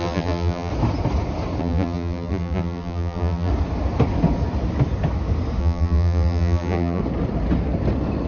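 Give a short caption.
Narrow-gauge steam train, Ffestiniog Railway locomotive No 4 Palmerston and its vintage carriages, rolling past close by: a steady loud rumble with many sharp wheel clicks over the rail joints.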